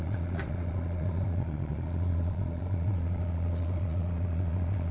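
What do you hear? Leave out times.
JCB 3DX backhoe loader's diesel engine running steadily while the machine works.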